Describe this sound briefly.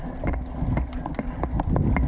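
Mountain bike being ridden over a rough track: a steady low rumble of tyres and wind on the microphone, with frequent sharp rattles and knocks from the bike jolting over the surface.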